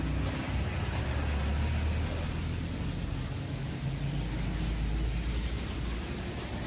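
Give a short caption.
A motor running with a steady low drone that swells and eases in level.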